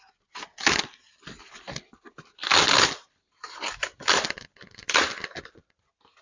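Cardboard packaging being torn open and handled as a set of new mower blades is unboxed: a series of short ripping and rustling bursts, the longest and loudest about three seconds in.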